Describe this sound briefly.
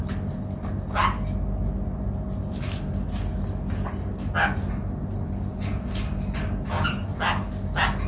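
Caged pet parrots (sun conures and a cockatiel) giving short calls now and then.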